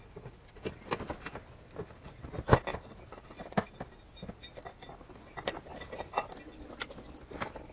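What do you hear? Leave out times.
Scattered faint clicks and knocks of metal and rubber parts being handled by hand in an engine bay, as a water inlet housing is pushed onto its O-ring and a coolant hose is wiggled into place.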